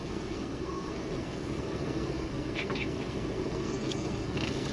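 Car running, a steady low rumble of engine and road noise, with a few faint high clicks about halfway through and again near the end.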